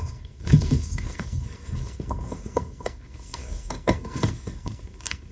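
Handling noises of plastic parts and cable as a massage chair armrest's power cord connector is fitted: irregular clicks, knocks and scrapes, with a sharper knock about a second in.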